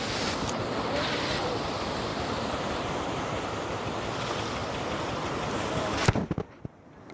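Muddy flash-flood torrent rushing steadily down a wadi channel, a dense, even roar of water. About five and a half seconds in, a sharp knock and the sound drops out for about a second, with another knock before it returns.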